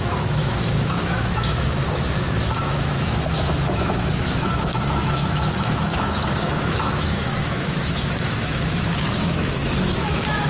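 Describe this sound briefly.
Chicken pieces deep-frying in a pan of hot oil: a steady bubbling sizzle with faint crackles.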